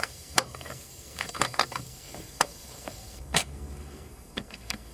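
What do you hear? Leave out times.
Metallic clicks and clinks of a socket and bar working the wheel nuts of a steel wheel.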